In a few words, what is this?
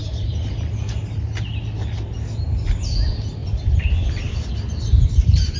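birds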